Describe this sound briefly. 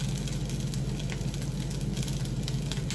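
Batter sizzling faintly in the cups of a hot, greased appam pan over a steady low hum, with a few light clicks of a spoon against the pan or batter bowl.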